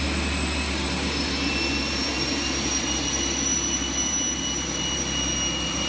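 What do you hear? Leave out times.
Boeing 747-400 at the gate with its turbines running: a loud, steady jet whine with high whistling tones over a low rumble.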